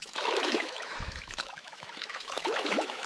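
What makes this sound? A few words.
water sloshing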